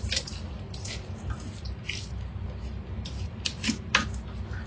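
Soft, scattered squishy clicks and rustles of fingers pressing chopped onion down in a Thermomix's steel mixing bowl.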